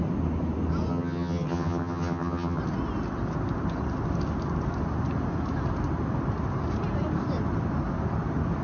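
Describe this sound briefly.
Steady roar of engine and air noise inside a passenger jet's cabin, with a low hum underneath.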